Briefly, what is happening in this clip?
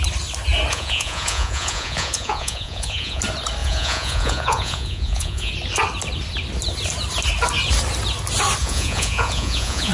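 Macaque's fingers picking and rummaging through a man's hair close to the microphone: soft, irregular rustling and crackling. Clucking fowl are heard in the background.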